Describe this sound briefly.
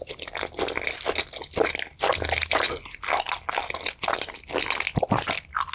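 Close-miked eating sounds of a person chewing wide, flat glass noodles in spicy sauce.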